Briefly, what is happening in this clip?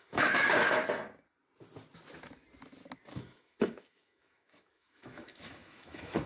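Scattered knocks and thuds with rustling, from someone moving about and handling things among clutter around a stored boat.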